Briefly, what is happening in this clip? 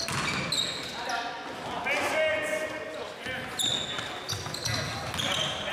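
Indoor basketball game: a ball bouncing on the hardwood court and players' voices calling out, echoing around the gym.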